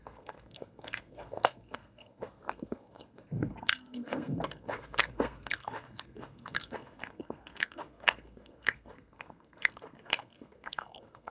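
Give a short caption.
Close-miked chewing and wet lip-smacking of a man eating pulao rice and dal by hand, a quick irregular run of sharp mouth clicks.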